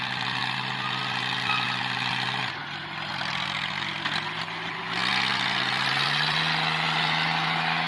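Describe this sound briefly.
Tractor engine running.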